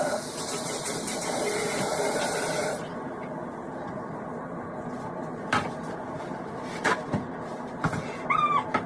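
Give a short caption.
Bathroom cleaning: knocks and clinks of bottles and objects being handled on a counter.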